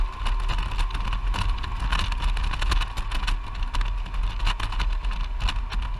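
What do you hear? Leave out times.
Motorcycle on the move, heard from a helmet-mounted camera: a steady rush of wind and road noise over a low engine rumble, with a faint steady whine.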